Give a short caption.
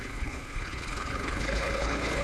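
ATV engine running as the quad wades through deep water, with water splashing around it.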